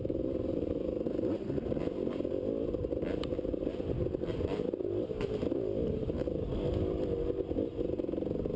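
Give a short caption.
Dirt bike engine running under load on a trail ride, its pitch rising and falling with the throttle, with scattered knocks and clatter from riding over rough ground.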